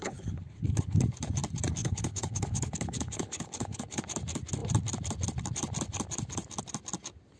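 Water poured over a crystal and wet soil, splashing in a quick, even pulsing rhythm of about seven pulses a second, stopping suddenly near the end.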